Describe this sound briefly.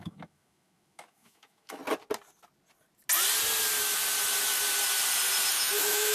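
Angle grinder with a wire wheel running against a rusty axe head: a steady motor whine over a high scratchy hiss.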